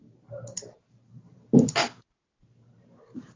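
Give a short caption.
Three short bursts of clicking and rustling noise over a video-call line.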